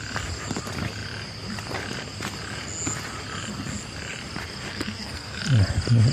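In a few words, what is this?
frogs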